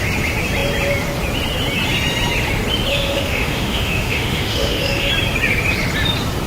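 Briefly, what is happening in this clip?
Small birds chirping and twittering.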